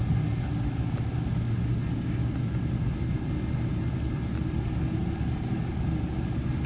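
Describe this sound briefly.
Steady low rumble of outdoor background noise.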